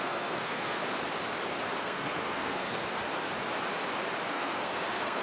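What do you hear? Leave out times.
Rough storm surf breaking and washing over rocks: a steady rushing noise with no letup.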